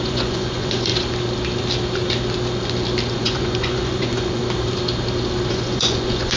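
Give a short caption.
Pembroke Welsh Corgi chewing a cow tail wrap (dried cow tail wrapped in its own skin): irregular small clicks and crunches of her teeth working the chew.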